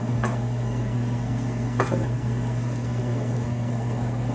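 A few light taps and knocks as items are handled on a wooden tabletop, over a steady low hum.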